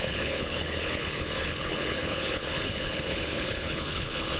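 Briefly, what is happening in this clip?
Small scooter engine running at riding speed, its pitch rising and falling with the throttle, over a steady rush of wind noise on the camera.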